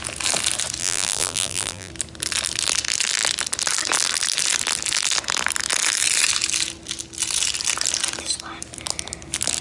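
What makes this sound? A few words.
handling noise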